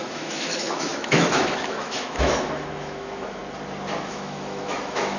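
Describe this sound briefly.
Elevator doors and fittings clunking and clicking.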